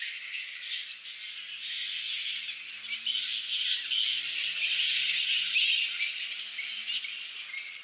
A tree full of bats